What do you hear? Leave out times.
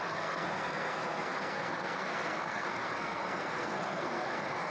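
A passenger train running past at speed: a steady, loud rush of wheels on rail.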